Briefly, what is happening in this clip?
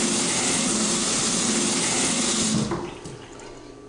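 A bathroom sink faucet runs steadily as hands are washed under it.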